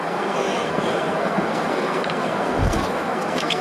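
Steady rush of creek water flowing over rocks, with a few faint clicks near the end as grit and debris are scraped out of a rock crevice.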